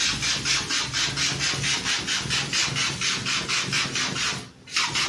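Hand squeeze-bulb atomizer spraying aftershave onto the face in quick, even hissing puffs, about five a second. The puffs pause briefly about four and a half seconds in, then start again.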